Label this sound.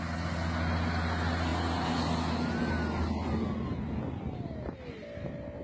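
semi truck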